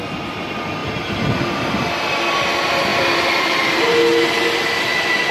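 ÖBB Cityjet class 4744 (Siemens Desiro ML) electric multiple unit running past: rumble of its wheels on the rails with several steady whining tones, growing louder as it draws level.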